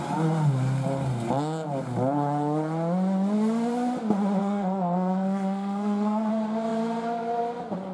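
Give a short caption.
Rally car engines at full throttle, one car after another, the engine note climbing and dropping with each gear change and lift.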